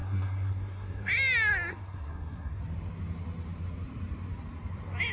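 Domestic cat meowing twice, close to the microphone: a wavering cry of under a second, then a second one about four seconds later, over a low steady hum.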